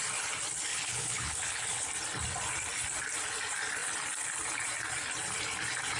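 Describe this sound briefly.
Chicken and vegetable shashlik skewers shallow-frying in hot oil in a pan, with a steady sizzle and crackle.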